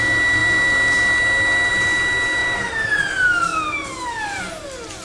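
Stepper motors of a 3D-printed OnStep equatorial telescope mount whine at a steady high pitch while slewing, driven by DRV8825 drivers at 32x microstepping. About two and a half seconds in, the whine glides down in pitch and fades as the motors slow down at the end of the move.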